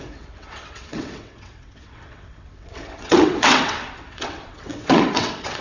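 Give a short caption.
Sword blows landing on shields and armour during an armoured sparring bout.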